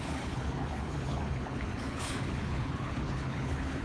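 Diesel engine of a large city bus running close by, a steady low hum, with a brief hiss about two seconds in.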